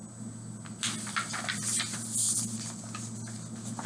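A picture book being handled and its pages turned: a few soft paper rustles and light taps over a steady low hum.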